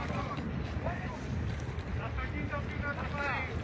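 Steady low rumble of wind on the microphone and a boat on the water, with people talking at intervals over it.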